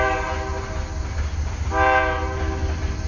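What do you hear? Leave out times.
Union Pacific diesel locomotive's air horn sounding four blasts, the first two close together, in the pattern blown for a grade crossing, over the low rumble of the passing locomotives.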